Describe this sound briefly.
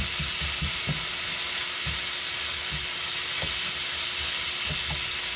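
Ground pork sizzling steadily in a hot skillet while a silicone spatula stirs and breaks it up.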